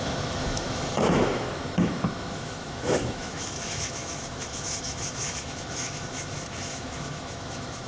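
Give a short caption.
Gloved hands wiping a steel pellet-press die clean with an ethanol-dampened tissue: soft rubbing and scratching, broken by a few sharp knocks as the die parts are handled.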